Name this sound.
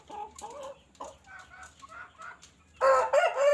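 rooster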